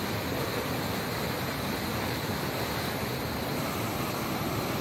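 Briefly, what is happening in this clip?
Waterfall.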